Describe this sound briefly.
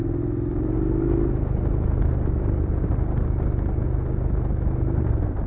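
Honda NC700's 670 cc parallel-twin engine running at low road speed on a gravel track. Its note rises and eases off several times as the throttle opens and closes, over steady wind and tyre noise.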